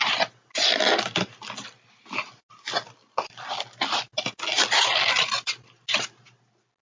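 A cardboard box being opened by hand: its flaps scraping and the packing inside crinkling and tearing in irregular short bursts. They stop for about a second near the end, then start again.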